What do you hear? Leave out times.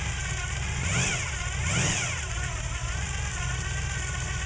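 Low-compression Gen 5 454 big-block Chevrolet V8 with a high-lift, short-duration hydraulic cam, idling on a run stand while its carburetor is adjusted.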